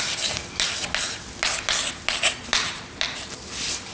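Chalk writing on a blackboard: about nine sharp taps as the chalk strikes the board, with light scratching strokes between them.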